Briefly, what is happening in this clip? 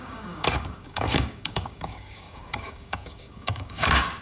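Wooden gear-shift lever of a handmade plywood model transmission being moved through its gate.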